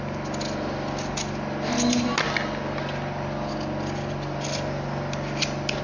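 Knife blade shaving the green skin off a raw pumpkin wedge, heard as a few short, sharp scrapes, the strongest about two seconds in. A steady low hum runs underneath.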